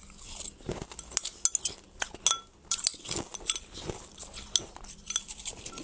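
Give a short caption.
Ice crunching as it is bitten and chewed in short, irregular crackling bites, with a metal spoon now and then clinking and scraping against a glass bowl.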